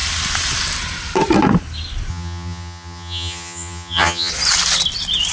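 Stir-fried cabbage, carrots and meat sizzling in a frying pan, with a short clatter about one and a half seconds in as the glass lid goes on. A few more handling knocks and rustles follow near the end.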